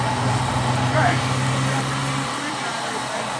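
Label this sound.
engine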